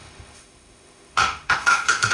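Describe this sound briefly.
Cardboard toilet paper tubes being tossed at a plastic wastebasket, landing with sharp knocks.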